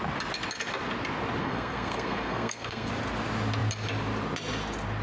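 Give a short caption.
Steel ring spanners clicking and clinking on the nut and bolt of a suspension control arm's eccentric adjuster as the nut is tightened, in short irregular clicks.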